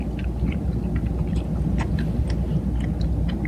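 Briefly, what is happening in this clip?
Chewing food, with many small wet clicks from the mouth.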